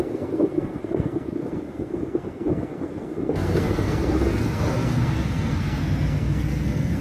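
Wind gusting over the microphone, irregular and rumbling, for about four seconds; then an abrupt change to the steady hum of a car driving in the rain, heard from inside the cabin.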